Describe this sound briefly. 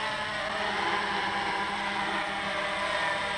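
Hexacopter's six NTM 2826 1000kv brushless motors and 9x4.7 propellers whining in a low hover.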